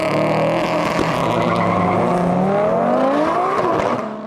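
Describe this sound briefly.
Turbocharged drag cars, an RB25DET-powered Nissan 200SX (S13) and a Subaru Impreza, accelerating flat out down the strip.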